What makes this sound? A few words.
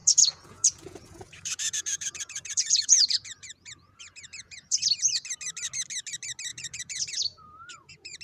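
nestling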